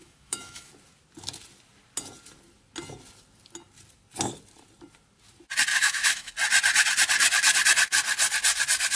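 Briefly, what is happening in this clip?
Garlic cloves being grated on a stainless-steel box grater: long spells of fast, even rasping strokes, the loudest sound here.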